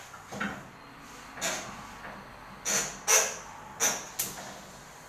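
Kitchen clatter: about seven sharp knocks and clinks at uneven intervals, with a quicker run of four in the middle, the loudest near the middle.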